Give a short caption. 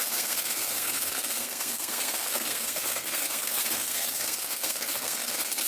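Small clear plastic bags crinkled rapidly and without pause, held close to the microphone.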